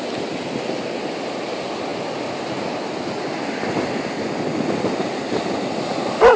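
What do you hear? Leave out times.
Ocean surf breaking and washing up over the sand in a steady rush.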